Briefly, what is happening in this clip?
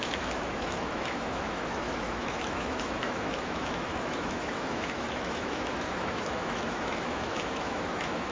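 Steady rain falling, with many scattered small drop ticks over an even hiss.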